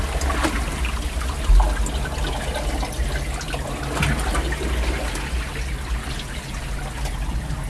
Marina District, San Francisco, CA, USA - Kris Wave Organ 2
Wave Organ sounds recorded with a Zoom
13 October